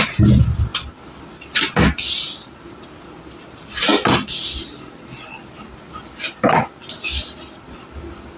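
Tarot cards handled by hand: a quick flurry of card clicks from shuffling, then cards snapped off the deck and laid down one at a time, a sharp snap about every two seconds, each followed by a short soft slide of the card onto the cloth.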